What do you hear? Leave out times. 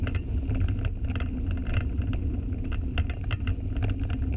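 Mountain bike rolling fast along a trail, heard from a bike-mounted action camera: a loud, steady rumble of wind buffeting the microphone and tyres on the trail surface, with constant small rattles and ticks.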